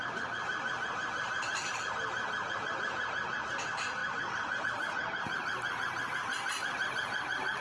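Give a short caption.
Police car siren sounding continuously, a rapidly warbling tone held steady throughout.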